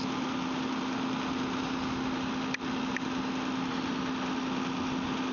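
Fire engine's diesel engine running steadily with a constant low hum. A sharp click about two and a half seconds in, and a fainter one just after.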